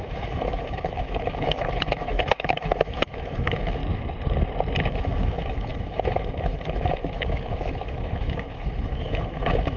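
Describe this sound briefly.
Mountain bike riding fast over a dirt forest trail, heard through a camera mounted on the bike: a steady rumble of the tyre and air rushing past, with frequent short knocks and rattles as the bike hits bumps.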